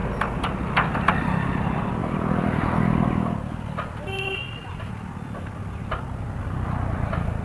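Outdoor background noise: a steady low rumble, louder for the first three and a half seconds, with a few light clicks and a brief pitched tone about four seconds in.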